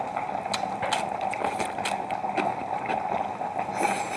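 A pot of seafood stew boiling on a portable gas burner, a steady bubbling hiss. Over it come many short, wet, crunchy clicks of kimchi being chewed close to the microphone.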